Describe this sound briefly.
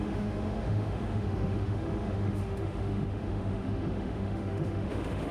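Heavy rain on a car with its engine running, a steady noise with a low hum underneath.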